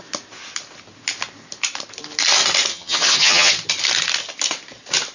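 A plastic blind-box toy capsule being handled and opened: a few faint clicks and rustles, then loud crinkling and crackling of plastic from about two seconds in.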